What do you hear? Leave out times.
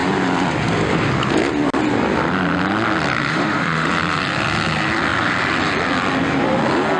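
Several MX2 motocross bikes' engines racing, their pitch repeatedly rising and falling as riders rev, shift and back off through the corners, overlapping.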